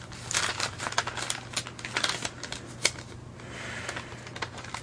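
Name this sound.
book pages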